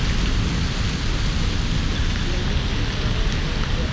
Saxophone player, The Hague
Saxophone player, Lange Vijverberg, The Hague, with traffic, pedestrians, and the Hogvijver fountain in the background. A little windy unfortunately. Binaural recording.